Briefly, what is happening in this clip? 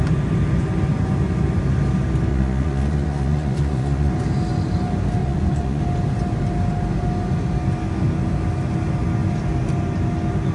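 Inside the cabin of an Embraer 190 airliner descending toward landing: a steady low rumble of airflow and the jet's GE CF34 turbofan engines, with faint steady hums.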